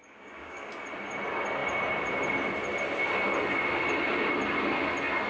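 Airplane engine noise, a steady roar with a high whine running through it, fading in over the first second or two and then holding.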